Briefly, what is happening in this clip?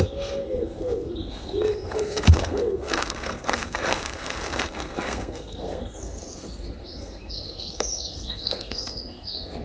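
Woodland birds.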